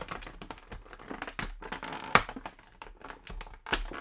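Thin clear plastic packaging crinkling and crackling as it is handled, in irregular sharp crackles. The loudest crackle comes a little past two seconds in.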